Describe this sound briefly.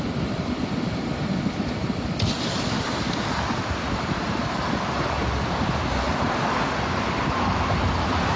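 Steady low rumble of road traffic.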